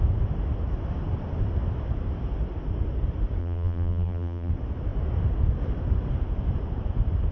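Wind buffeting the microphone of a camera carried by a soaring paraglider: a steady low rumble that flutters in level throughout.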